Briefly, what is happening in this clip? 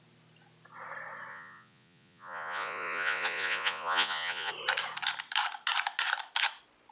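Soft breathy hiss close to the microphone.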